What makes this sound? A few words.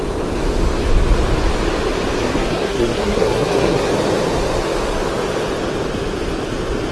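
sea waves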